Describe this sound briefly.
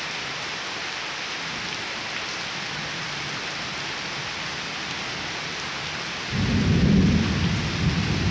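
Steady rain falling on flooded ground and leafy plants.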